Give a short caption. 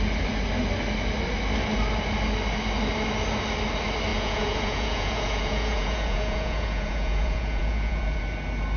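An intermodal container freight train passing through and drawing away: a steady heavy rumble.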